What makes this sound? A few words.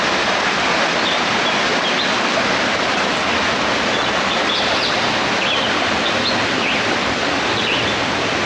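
forest ambience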